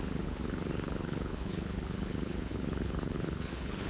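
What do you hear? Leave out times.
Calico cat purring steadily as a hand strokes its head and cheek: a low, even rumble.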